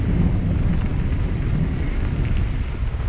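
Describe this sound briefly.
Mountain bike riding down a dirt trail: wind rushes over the camera microphone while the tyres and frame rattle over the ground.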